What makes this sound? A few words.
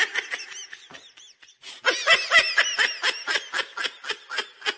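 laughter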